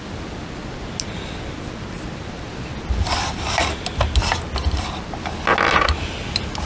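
A steel carabiner and a plastic anchor reel being handled on a wooden workbench: a faint click, then scattered clicks and rattles from about three seconds in, with the loudest metallic clatter about six seconds in as the carabiner lands on the wood.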